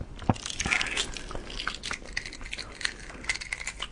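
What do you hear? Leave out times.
Eggshell crackling as fingertips pick the shell off a boiled huozhuzi (partly developed fertilized egg): many small crisp snaps and clicks close to the microphone, with chewing at times.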